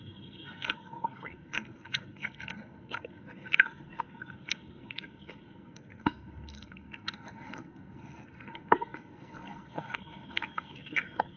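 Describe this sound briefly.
Close-miked chewing and biting of fried chicken and noodles, with wet mouth sounds and many short sharp clicks scattered throughout.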